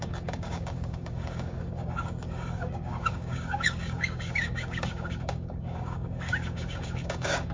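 Marker pen drawing on a latex balloon: short squeaks and scratchy strokes of the tip on the rubber, over a steady low hum.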